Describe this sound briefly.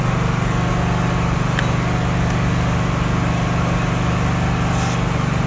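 Steady low machine hum holding several even tones, unchanging throughout.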